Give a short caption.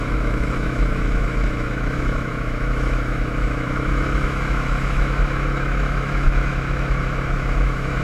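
Single-cylinder four-stroke quad bike engine running at a steady cruise.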